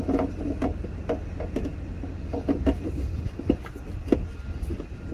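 Hard plastic clicks, knocks and scrapes as a turn-signal bulb socket with an LED bulb is worked back into its hole in the plastic headlight housing. The clicks come irregularly, several a second at times, over a low steady rumble.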